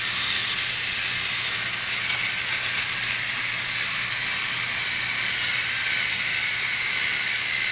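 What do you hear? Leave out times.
Battery-operated Thomas & Friends TrackMaster toy engine running on plastic track, its small motor and gearbox making a steady, fast, ratcheting rattle.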